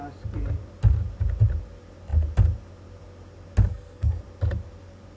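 Computer keyboard being typed on: short, irregular runs of keystrokes with brief pauses between them.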